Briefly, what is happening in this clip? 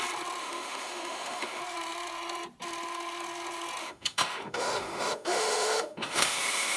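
Brother tape label printer printing and feeding out a label, its motor whirring in several runs with short pauses between them, ending in a louder clack just before it stops.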